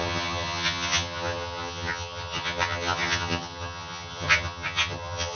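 A few short clicks and taps of a banknote being handled and pushed into the bill slot of a note-to-coin change dispenser, over a steady low hum.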